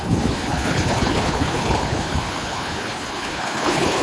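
Small sea waves breaking and washing up on a sandy beach: a steady rush of surf.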